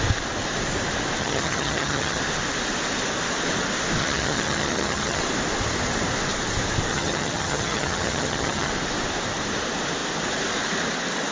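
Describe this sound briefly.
Rushing, churning whitewater around an open canoe, a steady loud roar of aerated water heard close to the hull.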